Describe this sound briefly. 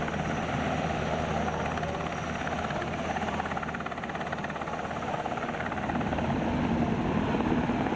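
UH-60J rescue helicopter in a low hover: the steady, fast chop of its main rotor over the running of its twin turboshaft engines.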